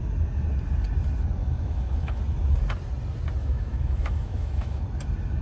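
Inside a car driving slowly on a gravel lane: a steady low rumble of tyres and engine, with a few faint clicks scattered through it.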